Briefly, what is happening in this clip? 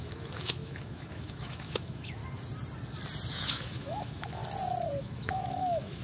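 A dove cooing.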